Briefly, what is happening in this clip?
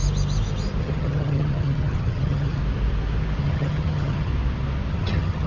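A motor vehicle engine running with a steady low rumble.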